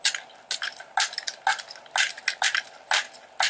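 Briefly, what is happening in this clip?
Metal spoon scooping ice out of a bowl and tipping it into a clear plastic tub, spoonful after spoonful.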